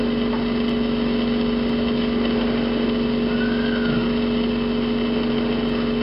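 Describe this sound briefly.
Steady electrical hum: one strong low constant tone with a fainter tone above it, unchanging throughout, and a few faint clicks.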